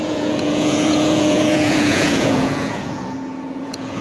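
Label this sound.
truck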